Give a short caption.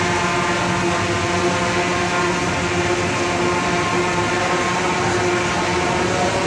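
Large camera-carrying multirotor drone hovering, its propellers giving a loud, steady hum with several pitches held level.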